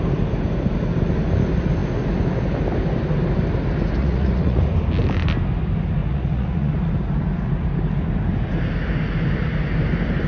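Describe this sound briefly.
Steady low drone of the berthed car ferry Kitakami's engines and shipboard machinery running before departure.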